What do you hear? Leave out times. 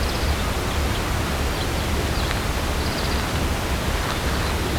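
Outdoor ambience.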